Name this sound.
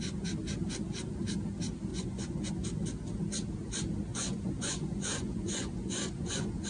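marker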